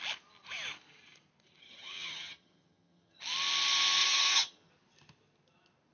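DeWalt gyroscopic cordless screwdriver whirring in short runs as it turns a small screw. Two brief blips come first, then a longer run that rises and falls in pitch as the wrist twist changes its speed, then the loudest, steady run of about a second just past the middle. Faint clicks follow.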